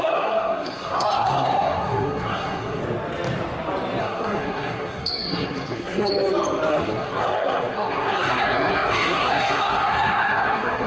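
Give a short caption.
Futsal ball being kicked and bouncing on a wooden sports-hall floor amid players' shouts and calls, echoing in the large hall.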